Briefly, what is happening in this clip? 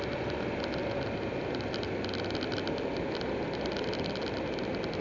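Steady rush of riding wind over a bike-mounted camera's microphone, with the Buell 1125R's V-twin engine running underneath while under way.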